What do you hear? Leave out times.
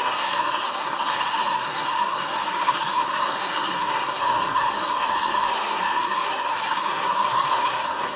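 Klutch benchtop milling machine running steadily with the spindle sped up, its four-flute end mill cutting into a plastic model locomotive shell and throwing off chips. It is a steady whine with one strong held tone.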